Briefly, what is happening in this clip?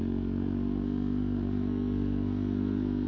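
Jawa 42 Bobber's single-cylinder engine running under way, loud and steady.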